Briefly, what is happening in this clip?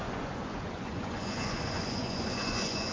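Steady rushing wash of sea waves on a rocky shore.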